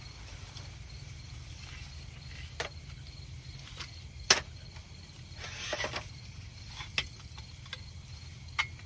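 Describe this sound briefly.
Crickets chirping steadily.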